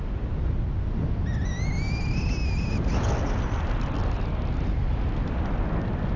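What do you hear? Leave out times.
Heavy wind buffeting the microphone, a continuous low rumbling rush.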